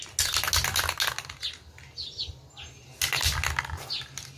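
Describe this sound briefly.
Aerosol spray-paint can being shaken, its mixing ball rattling in quick bursts.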